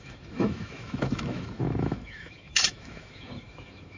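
Sloth bears grunting in a few short, rough bursts, with one brief high chirp about two-thirds of the way through.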